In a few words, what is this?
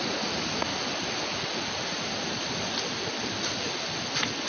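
footsteps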